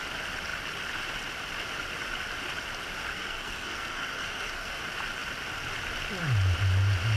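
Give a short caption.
Shallow mountain stream running over stones, a steady rushing.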